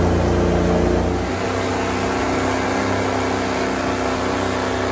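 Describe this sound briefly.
Airboat engine and propeller running, a loud steady drone.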